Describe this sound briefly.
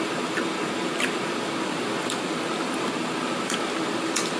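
Cutlery clicking and tapping on a plate now and then, over near silence.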